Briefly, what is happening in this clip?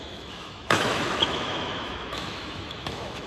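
Badminton rackets striking a shuttlecock in a fast doubles rally.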